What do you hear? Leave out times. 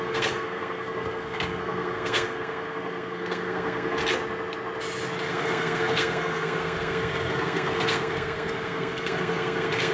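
Powder bag-filling machine running.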